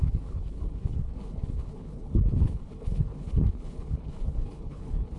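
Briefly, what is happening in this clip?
Low, uneven rumbling noise with a few faint clicks of tarot cards being handled and laid out on a desk.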